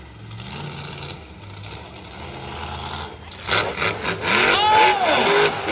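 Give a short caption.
Monster truck engine revving.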